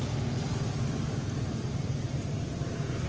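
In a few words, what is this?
engine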